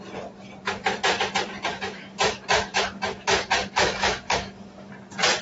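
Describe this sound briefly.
A spoon knocking against the side of a cooking pot while elbow macaroni is stirred.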